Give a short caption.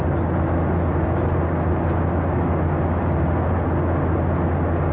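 Steady cabin noise inside a Boeing 737-800 in cruise: the constant rush of airflow and engines over a deep, even hum, unchanging throughout.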